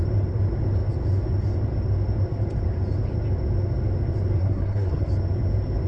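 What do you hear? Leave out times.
Steady cockpit noise of a Bombardier Challenger 350 business jet on final approach: an unbroken drone of airflow and its twin turbofan engines, with a strong low hum and a thin, steady high whine over it.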